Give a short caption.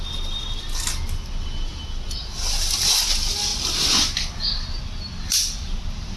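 Rustling and handling noises with several sharp clicks over a steady low hum, plus a few short, high, rising chirps.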